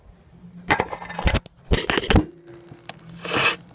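Hard knocks and clatter of things being handled and set down: a knock about a second in, another shortly after, and a quick cluster around two seconds. A brief hiss follows near the end.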